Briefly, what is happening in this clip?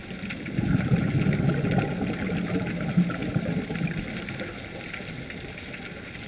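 A scuba diver's regulator breathing, heard underwater.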